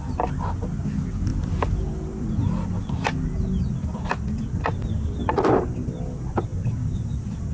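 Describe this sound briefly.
Kitchen knife chopping raw pumpkin on a wooden cutting board.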